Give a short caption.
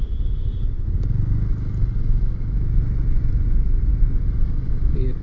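Triumph Speed 400 motorcycle's single-cylinder engine running at road speed, buried in a loud, steady wind rumble on the on-bike microphone.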